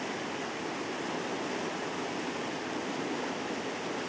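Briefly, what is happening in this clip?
River in flood pouring over a low mill dam: a loud, steady rush of water that does not change.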